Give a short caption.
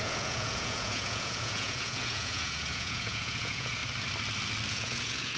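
Moto Guzzi California 1400 Touring's transverse V-twin engine running under load on a steady climb, heard from an action camera on the bike with heavy wind noise over the microphone.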